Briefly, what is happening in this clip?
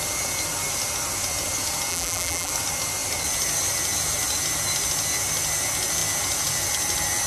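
Stand mixer running steadily as its dough hook kneads a wet bread dough in a stainless steel bowl, a steady whir with a high whine.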